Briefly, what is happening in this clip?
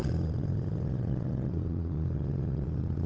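Motorcycles on the move, heard from on the bike.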